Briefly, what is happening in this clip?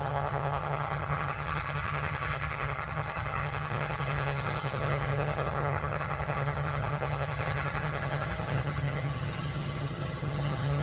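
Narrow-gauge steam locomotive approaching with its train, a steady working sound of the engine and the carriages on the rails.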